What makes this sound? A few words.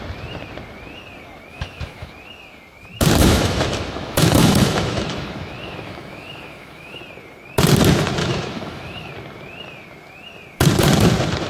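fireworks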